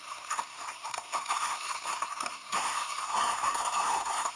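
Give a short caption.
Wind buffeting the microphone and water rushing along the hull of a 1962 Sunfish sailing dinghy under sail in strong gusts: a loud, continuous rush that rises and falls quickly.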